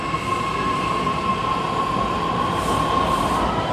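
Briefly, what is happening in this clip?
BART Fleet of the Future electric train pulling out of a station.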